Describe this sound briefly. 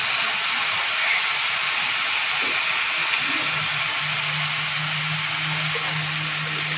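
Pork and onions sizzling steadily as they fry in an aluminium pan.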